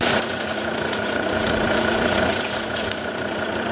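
A steady engine-like hum under a constant hiss with faint crackles, cutting in abruptly just after the start.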